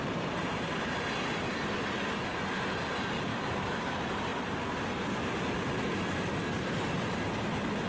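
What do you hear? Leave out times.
Norfolk Southern freight train passing close by.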